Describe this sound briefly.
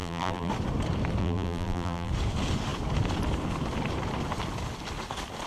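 Wind buffeting a helmet-mounted camera's microphone on a fast mountain-bike descent.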